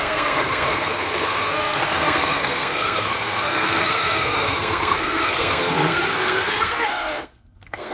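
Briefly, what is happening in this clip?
Parkside PKSA 40-Li A1 40 V cordless electric chainsaw cutting through an oak log: a motor whine that wavers in pitch as the chain bites into the wood.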